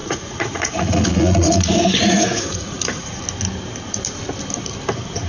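Light clicks and ticks from fly-tying work: monofilament line being wound and pressed over the nymph's film body to form ribs. About a half to two and a half seconds in, a louder low murmur of unclear source sounds for about two seconds.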